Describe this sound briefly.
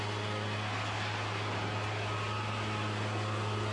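Backpack leaf blower's two-stroke engine running at a steady, unchanging speed, blowing leaves.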